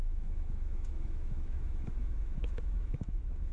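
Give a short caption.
Low, steady rumble inside the cabin of a Hyundai Xcent taxi as it runs and drives, with a few light clicks.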